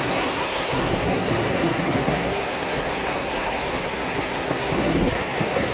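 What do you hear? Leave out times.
Steady rushing of water and wind noise on the microphone from aboard a moving ferry.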